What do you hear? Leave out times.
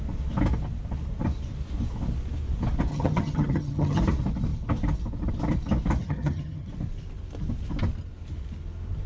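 Jeep Cherokee towing a wheeled log arch with a suspended oak log over a rough woods trail. A steady low engine drone runs under frequent clanks and rattles from the hitch and the arch as they bounce over bumps.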